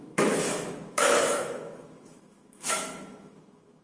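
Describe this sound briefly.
Steel plastering spatula scraping over wet plaster on a wall, in several separate strokes, each starting sharply and fading.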